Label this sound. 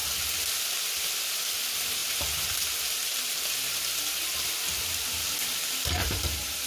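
frying meat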